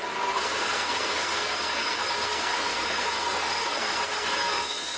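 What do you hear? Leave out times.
Benchtop table saw ripping plywood sheets: the motor runs with a steady high whine under the noise of the blade cutting through the wood.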